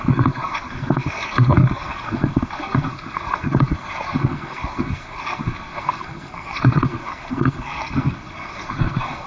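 Water splashing and sloshing in repeated strokes, roughly two a second, as an arm works through the water at a small boat's side.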